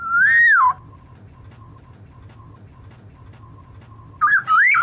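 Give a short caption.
Oriole (kepodang) calls.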